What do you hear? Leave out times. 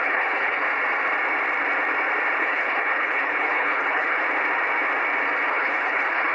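Icom IC-R8500 receiver in upper sideband on 14582 kHz passing steady shortwave static hiss, with no voice on the channel between transmissions. The hiss is even and unchanging and sounds thin, with no deep bass or high treble.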